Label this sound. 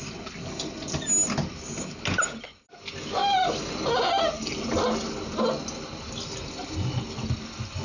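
puppy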